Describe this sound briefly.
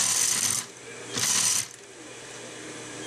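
Industrial post-bed sewing machine stitching binding along the edge of a leather bag.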